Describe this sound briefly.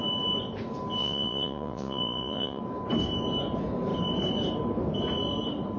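Door warning beeps of a Sarmiento line electric commuter train standing at a station.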